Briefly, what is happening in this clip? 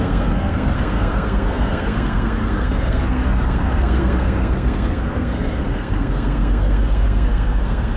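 A motor vehicle's engine running close by in the street: a steady low rumble that grows a little louder, with faint voices behind it.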